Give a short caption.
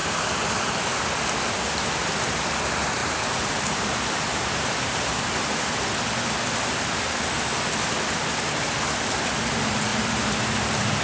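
Steady rain falling on trees, leaves and ground, a constant even hiss with a few sharper drips.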